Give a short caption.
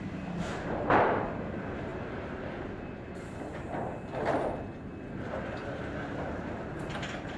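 Sawmill lumber stacking and unstacking line running.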